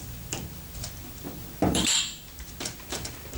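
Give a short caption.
Clinks and knocks of drinking glasses and plates being handled and set down on a wooden table.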